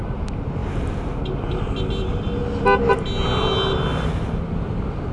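Engine and road noise from riding a small motor scooter in traffic, with two quick horn toots about three seconds in, followed by a brief high whine.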